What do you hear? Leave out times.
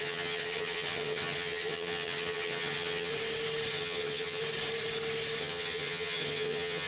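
Wood lathe's electric motor running steadily with its spindle turning: an even hum.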